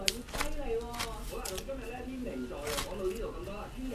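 People talking quietly, with soft rustling and pressing sounds of hands kneading a large ball of dough on a floured metal baking tray.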